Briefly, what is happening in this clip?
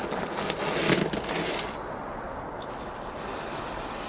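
Minitrains 009 Brigadelok model locomotive running on model railway track, with a steady rattle from its wheels and mechanism.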